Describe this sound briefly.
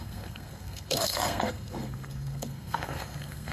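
A metal ladle stirring wet stewed meat in a large aluminium pot: wet, sloshing stirring with several short scrapes and knocks against the pot.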